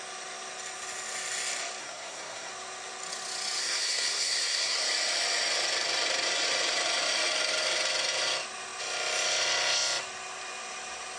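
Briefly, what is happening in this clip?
A turning tool cutting a golden cypress blank spinning on a wood lathe.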